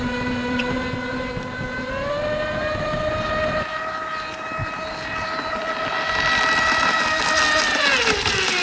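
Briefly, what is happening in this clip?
RC jet ski's brushless electric motor whining at speed under throttle.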